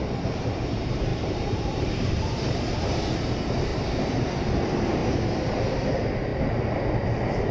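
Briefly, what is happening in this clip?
A Tokaido Shinkansen N700-series trainset pulling out of the platform: a steady rumble of wheels and running gear with a hiss, slowly growing louder as it gathers speed.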